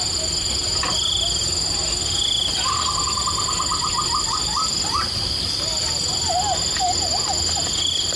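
Insects droning steadily, with short high chirps every second or so. In the middle comes a bird's rapid run of about fifteen notes that speed up and rise slightly in pitch, and a few short wavering calls follow near the end.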